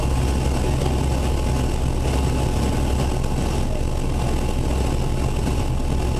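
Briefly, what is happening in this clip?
Airbus Helicopters EC175's twin turboshaft engines and rotor running steadily on the ground, heard inside the cockpit: a deep, even hum with several fixed high turbine whine tones over a constant rush.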